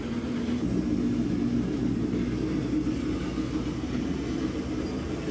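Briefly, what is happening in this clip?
Recorded sound of a railway car rolling on the rails: a steady rumble and rattle played back inside a railway post office car exhibit.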